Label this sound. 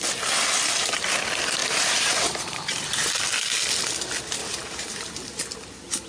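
twigs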